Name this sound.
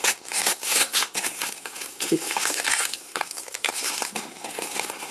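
plastic bag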